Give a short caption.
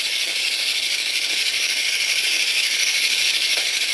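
LEGO Mindstorms NXT servo motor driving a LEGO Technic gear train, giving a steady, high gear whir.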